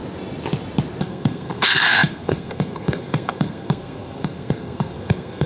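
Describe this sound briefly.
Cockatiel's claws clicking and tapping as it steps about on a plastic sofa cover.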